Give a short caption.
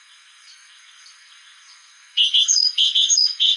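Great tit singing.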